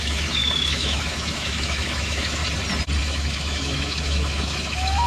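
Water trickling and pouring steadily. A short high whistled note sounds about half a second in, and near the end a lower whistle rises and then holds.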